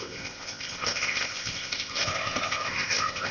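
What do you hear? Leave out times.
Ghee sizzling in a terracotta pot as a tempering of dried red chillies and small onions fries, with a steel spoon scraping and clinking against the clay while stirring.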